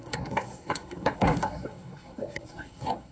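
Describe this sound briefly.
Scattered clicks and knocks of hands working the lock cables and plastic clips inside a Ford Transit's rear door.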